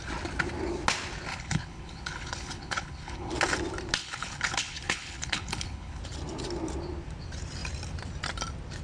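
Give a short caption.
Lumps of charcoal clinking and knocking as they are stacked onto a small burning twig fire.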